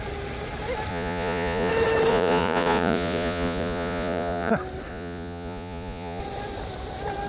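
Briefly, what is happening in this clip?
Electric RC hydroplane with a Leopard 4082 1600kv brushless motor running laps near full throttle.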